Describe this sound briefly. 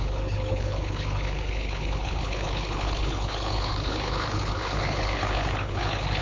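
Belarus 820 tractor's four-cylinder diesel engine running steadily as it slowly pulls a heavily loaded cassava trailer.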